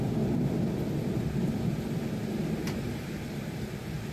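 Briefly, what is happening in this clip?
Thunderstorm: a long, low rolling rumble of thunder over steady rain.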